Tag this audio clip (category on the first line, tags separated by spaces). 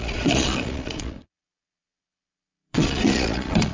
Sound effects > Objects / House appliances
cellular-shade close foley open shade slide